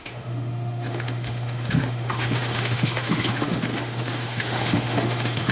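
Zeny portable mini twin-tub washing machine in its wash cycle: the wash motor kicks in about a third of a second in and runs with a steady low hum while the pulsator churns soapy water with a shoe in the tub. Splashing runs throughout, with a few light knocks.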